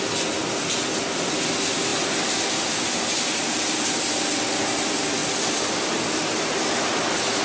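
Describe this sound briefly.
PET bottle washing line running: a steady rush of water and machine noise, with a faint hum that fades in and out.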